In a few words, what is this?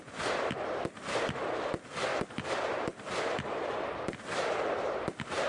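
firework cake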